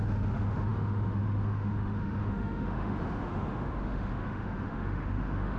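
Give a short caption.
Cars passing on a street over a steady rush of road noise. Several vehicles swell and fade.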